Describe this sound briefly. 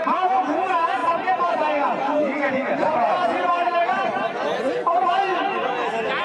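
Men talking over one another, one voice amplified through a handheld microphone and loudspeaker; only speech and chatter, nothing else stands out.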